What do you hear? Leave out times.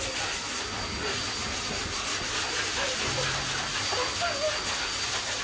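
Pet grooming blower dryer forcing air through its hose onto a dog's coat: a steady, loud hiss with a thin high whine over it. Faint voices underneath.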